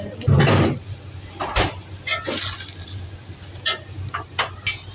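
A steel spatula knocking and scraping on a tawa (griddle) as a paratha is pressed and turned. There is one louder scrape about half a second in, then a handful of sharp metallic clinks.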